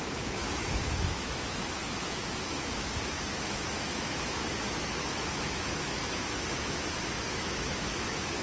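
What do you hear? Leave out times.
Steady rush of falling water from a waterfall.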